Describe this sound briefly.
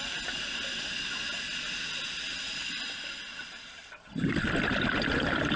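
A scuba diver breathing underwater through a regulator.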